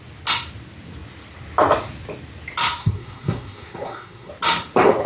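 Handling noise: a few sharp knocks and clicks, some with a short metallic ring, as a hand works among the wires inside the open metal case of a homemade switching power supply.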